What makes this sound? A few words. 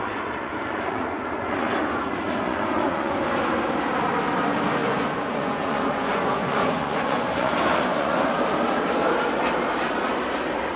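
airliner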